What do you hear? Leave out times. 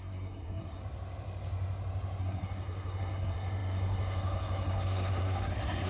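A BNSF diesel locomotive leading a coal train approaches and passes.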